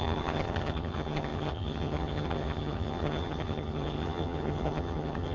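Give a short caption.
Toyota 1UZ V8 engine in a Nissan S13 drift car, heard from inside the cabin while driving on track.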